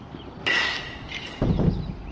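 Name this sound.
baseball bat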